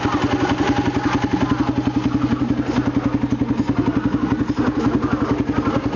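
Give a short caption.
Polaris Predator 500 ATV's single-cylinder four-stroke engine idling steadily.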